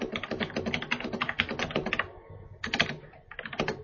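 Computer keyboard typing: a fast, even run of keystrokes for about two seconds, then two short flurries of keys near the end, as a row of numbers is entered.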